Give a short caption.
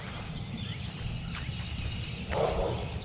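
Songbirds singing outdoors.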